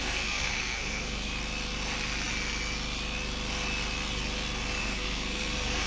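Electric sheep-shearing handpiece running with a steady whine as it clips through the dirty wool of a fly-struck sheep. The sound cuts off suddenly near the end.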